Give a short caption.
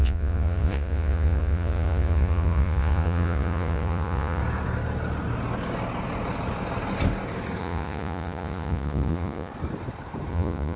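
1994 Case IH 7220 Magnum's six-cylinder turbo diesel running steadily, heard from inside the cab.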